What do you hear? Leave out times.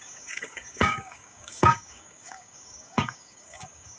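Rural outdoor ambience.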